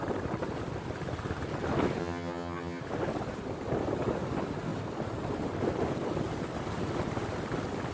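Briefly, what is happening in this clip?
Wind buffeting the microphone while on the move, mixed with the steady running of a group of Royal Enfield motorcycles riding in a column.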